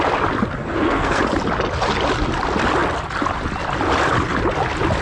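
Shallow marsh water sloshing and swishing in uneven surges as a hunter wades through it.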